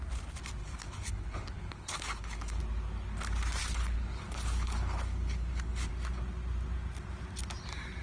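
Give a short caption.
Jackdaw pecking and pulling at a newspaper with its beak: irregular sharp taps with paper rustling and tearing.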